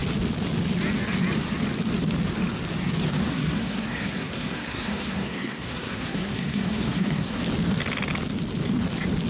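Spinning reel being cranked with a hooked trout on the line, its gears whirring in an uneven, pulsing rhythm as the handle turns.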